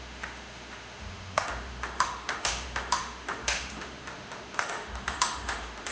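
Table tennis rally: the ball clicks sharply off the paddles and the table in quick alternation, starting about a second in, with the loudest hit near the end. A low steady hum runs underneath.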